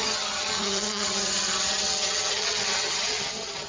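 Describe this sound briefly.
Small quadcopter drone's rotors spinning up for take-off: a buzzing whine that starts suddenly, rises briefly in pitch.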